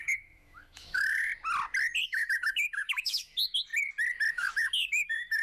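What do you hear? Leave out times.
White-rumped shama singing loud, varied phrases of sweeping whistles and rapid trills.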